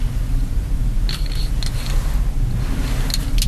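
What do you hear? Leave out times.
Close-up clicks, taps and light metallic rattles from fingers handling and twisting a small metal instrument, scattered irregularly over a steady low rumble.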